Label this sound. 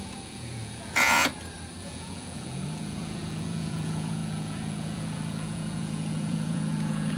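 spin-art machine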